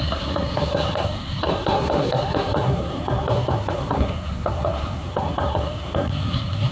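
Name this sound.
mallet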